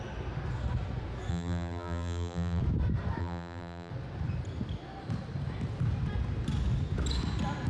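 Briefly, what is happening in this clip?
Basketball bouncing on an indoor court and players running during a game, with voices in the background.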